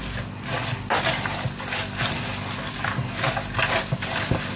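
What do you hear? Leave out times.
Scattered light clicks and taps of a mixing bowl and kitchen utensils being handled.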